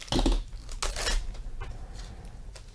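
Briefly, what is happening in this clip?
Trading cards handled by gloved hands.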